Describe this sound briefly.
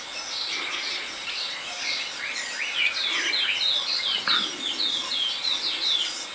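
Small birds chirping: many short, high notes in quick runs, overlapping one another, over a faint steady background hiss.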